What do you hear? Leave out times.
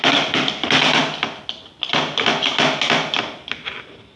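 Rapid tapping and clattering on a toddler's plastic high-chair tray, in quick runs of many taps.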